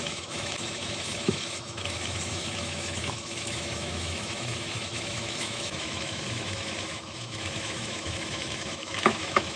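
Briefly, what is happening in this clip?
Chicken livers and potatoes sizzling and simmering in a pan of sauce, a steady frying hiss. A metal spoon knocks against the pan a few times.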